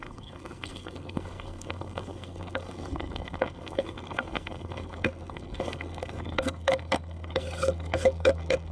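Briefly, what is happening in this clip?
Beef-and-vegetable stew simmering in a kazan over a wood fire.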